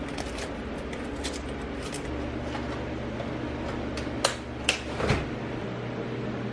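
Small metal hardware clinking and knocking a few times, three sharp clicks between about four and five seconds in, over a steady low hum.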